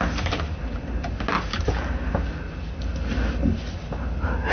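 Soft scuffs and a few sharp knocks from a cat pawing and rubbing against a sisal-rope scratching post and its mat. The loudest knock comes about one and a half seconds in.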